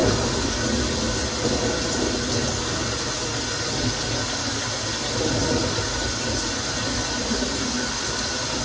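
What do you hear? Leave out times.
Steady rain falling, a continuous hiss of drops, with a deeper rumble underneath that swells and fades several times.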